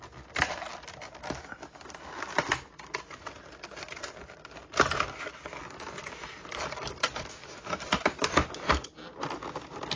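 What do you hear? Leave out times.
Hands handling a clear plastic blister tray of trading-card packaging: irregular clicks, taps and crackles of thin plastic.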